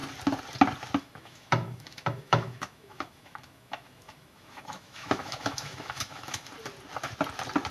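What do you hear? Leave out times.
Hands working seasoning into whole fish in a plastic box: irregular soft taps and knocks of the fish and box against the tray.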